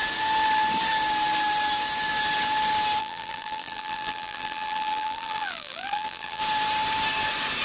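Electric orbital sander running against a bicycle frame, sanding the paint back: a steady high whine over a hiss. About five and a half seconds in, the pitch dips sharply for a moment and then comes back up.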